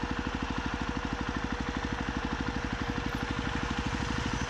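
Jawa motorcycle's single-cylinder engine idling at a standstill, an even, rapid putter that holds steady throughout.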